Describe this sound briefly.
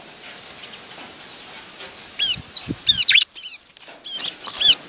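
Bar-winged prinia (ciblek) singing: bouts of fast, high, repeated chirps broken by short pauses.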